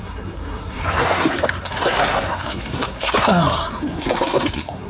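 Fast-running creek water splashing and trickling in irregular bursts, over a steady low rush.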